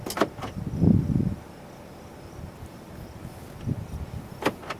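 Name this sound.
horse grazing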